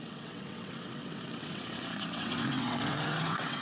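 Small dirt bike's engine running, then revving higher with rising pitch. Near the end a sharp crack comes and the engine sound cuts off.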